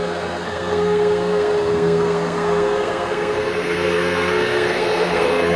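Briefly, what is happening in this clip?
1997 Dirt Devil Swivel Glide upright vacuum cleaner running on a rug, a steady motor whine over a constant rush of air.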